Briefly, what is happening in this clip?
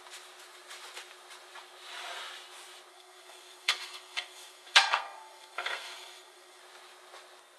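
A glass baking dish being lifted out of an oven with oven mitts: scattered clinks and knocks of glass against the metal oven tray.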